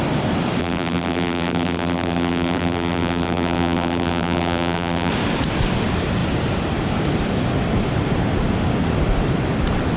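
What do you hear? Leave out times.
Ocean surf washing up the sand at the waterline: a steady rush of broken waves and foam.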